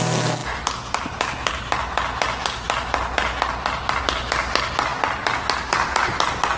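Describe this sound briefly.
Two-stroke brush cutter engine running steadily.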